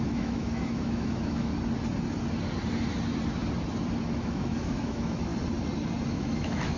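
Keisei 3000-series electric commuter train standing at the platform with a steady low hum from its equipment. Near the end there is a short sharp noise, and a faint high whine starts from the motors as the train begins to pull out.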